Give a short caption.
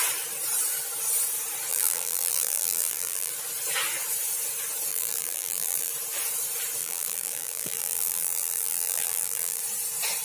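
Gravity-feed spray gun atomising automotive paint onto a car bumper: a steady hiss of compressed air and paint spray.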